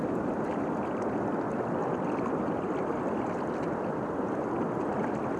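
Steady rush of a flooded river's fast current, an even, unbroken water noise.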